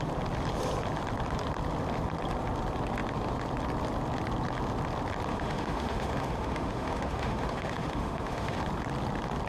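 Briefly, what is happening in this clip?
Steady rain falling on a fishing umbrella overhead: a dense patter of fine drop ticks over a continuous low hiss.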